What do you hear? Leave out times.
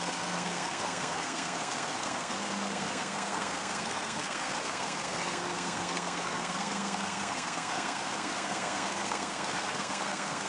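Ornamental fountain water splashing steadily into its stone basin, a continuous even rush.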